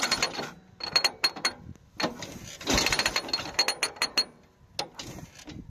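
Sokół 1000 motorcycle's gear-driven mechanism under the side cover, a toothed sector and spring, ratcheting in several bursts of rapid metallic clicks, each a second or so long.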